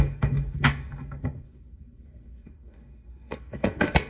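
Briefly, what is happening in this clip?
Tarot cards handled and shuffled: sharp clicks and quick riffling strokes come in spurts.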